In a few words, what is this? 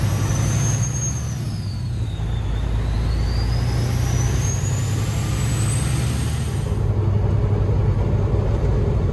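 truck engine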